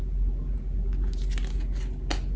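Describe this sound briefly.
Crinkling and clicking of a small perfume sample's packaging being handled.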